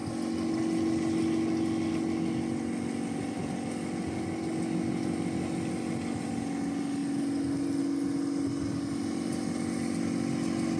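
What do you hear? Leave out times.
Small gypsum plaster spraying machine running: its electric geared motor and pump give a steady mechanical hum.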